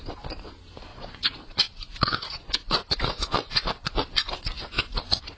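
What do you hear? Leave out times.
Close-miked chewing of braised pork belly: many quick mouth clicks.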